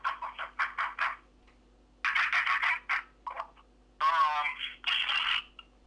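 Muffled, narrow-band speech in three short spells, thin as if heard through a telephone or a small speaker, over a steady low hum.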